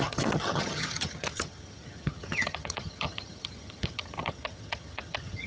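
Irregular sharp clicks and crackles close to the microphone, with a brief rustle at the start and a short falling chirp a little under halfway through.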